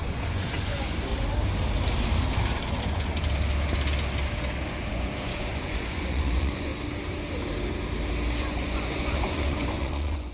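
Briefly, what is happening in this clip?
Outdoor street ambience: a steady low rumble of traffic and wind on the microphone, with faint voices of passers-by.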